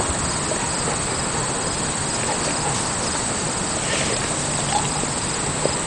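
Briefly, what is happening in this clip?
Steady high insect chorus with a faint pulsing trill, with a few faint scattered clicks and crunches from dogs chewing green peppers and tomatoes in the grass.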